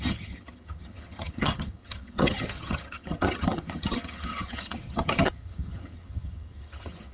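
Split wooden planks and firewood knocking and clattering against each other as they are picked up and stacked. There are sharp clacks near two seconds in, a cluster of them in the middle, and a last burst just after five seconds, when it cuts off suddenly.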